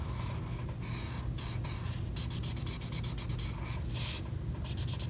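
Felt-tip marker scratching faintly across paper while colouring in an area, in spells of quick back-and-forth strokes, busiest around the middle and near the end.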